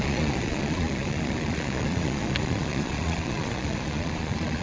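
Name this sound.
ocean surf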